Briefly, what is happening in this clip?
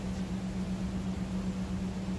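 A steady mechanical hum with a few faint clicks.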